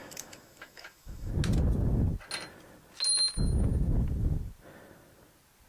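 A locking hitch pin being unlocked with its key and worked out of a steel tow hitch receiver: a few small key clicks, two stretches of low rubbing and scraping, and one sharp metallic clink with a brief ringing tone about three seconds in.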